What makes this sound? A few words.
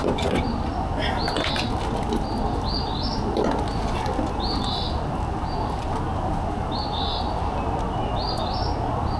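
bird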